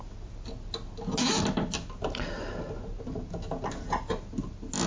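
Hands handling a power cable and a plastic cable tie inside a metal PC case: quiet rubbing with small ticks, and two short, louder scrapes, about one and a half seconds in and again near the end.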